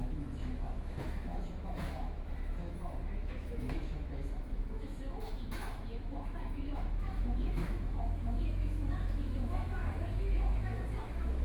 Sec., Zhongshan Rd., Su’ao Township - In the restaurant
Inside the restaurant, TV news sound, Zoom H4n+ Soundman OKM II